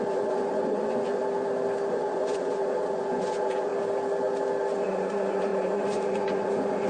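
Steady electrical hum made of several held tones, with a lower tone joining about five seconds in. A few faint ticks now and then.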